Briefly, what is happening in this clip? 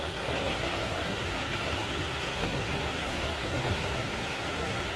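Keikyu 2100 series electric train running at speed, heard from inside the car. It gives a steady rumble of wheels on rail with a faint high whine from the Toyo IGBT-inverter drive, and a few short sharp clicks.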